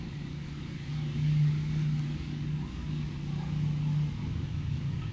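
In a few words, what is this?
engine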